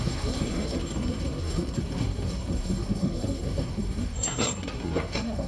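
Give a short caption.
Engines of small narrow-gauge industrial locomotives.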